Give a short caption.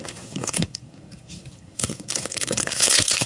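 Foil booster-pack wrapper handled with faint crinkles.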